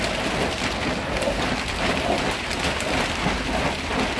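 Heavy rain falling steadily, a dense hiss made of many small separate drop hits, over a steady low rumble.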